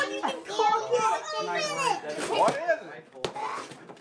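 Excited children's voices, high-pitched chatter and squeals overlapping, with one sharp knock about three and a half seconds in.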